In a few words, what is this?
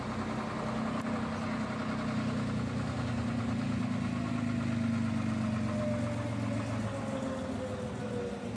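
bus engine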